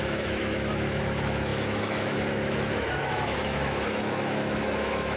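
A fire engine's motor running steadily to drive its water pump, a constant drone with a rushing hiss of hose spray and fire beneath it; the drone's tone shifts slightly about two and a half seconds in.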